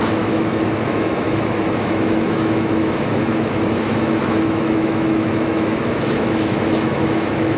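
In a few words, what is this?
machine hum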